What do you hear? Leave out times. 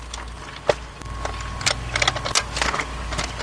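Scattered knocks and clanks as a rear-tine tiller is lifted and handled and its airless wheels are fitted onto the axle.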